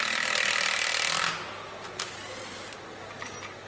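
A handheld power tool runs in one loud burst of about a second and a half at the engine-to-gearbox joint, followed by a single sharp click.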